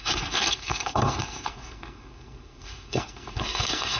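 Cardboard Blu-ray slipcovers sliding and rubbing against each other on a wooden desk: rustling scrapes, a sharp knock about a second in as a case meets the desk, a short quiet pause, a click, then more rustling near the end.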